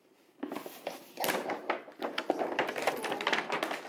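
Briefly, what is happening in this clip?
Cardboard toy box being handled and opened.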